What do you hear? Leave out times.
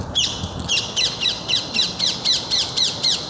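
Parakeet calling.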